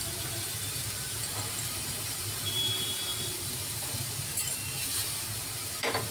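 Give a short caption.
Corn and shredded chicken cooking gently in butter over a low gas flame, a steady soft hiss, with a few light taps.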